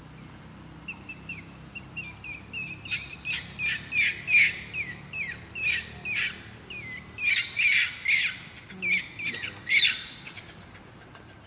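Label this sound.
animal call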